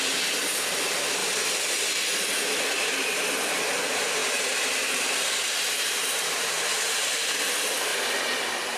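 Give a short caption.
An EP09 electric locomotive and its passenger carriages rolling past along a station platform.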